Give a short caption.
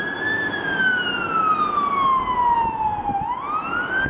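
Fire engine siren wailing.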